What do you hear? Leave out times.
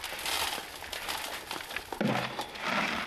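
Goats eating grain at a metal feed trough while feed is poured in from a metal can: irregular crunching, clinks and rattles.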